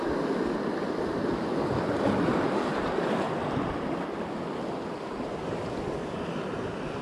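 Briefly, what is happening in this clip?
Sea surf breaking and washing over shoreline rocks, a steady rushing that swells and ebbs with each wave, with wind on the microphone.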